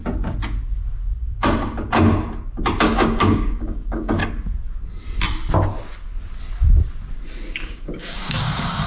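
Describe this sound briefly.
Scattered light clicks and knocks.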